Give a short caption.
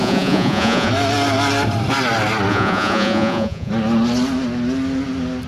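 Off-road race cars' engines revving hard as they pass on a dirt track, the engine note climbing and dropping with the throttle and gear changes.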